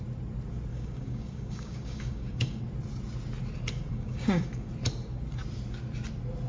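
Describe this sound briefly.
Tarot cards being dealt onto a table: a few soft taps and slides as cards are laid down one by one, over a steady low room hum.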